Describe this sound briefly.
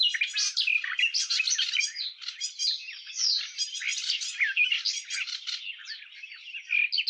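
Garden warbler (Sylvia borin) singing.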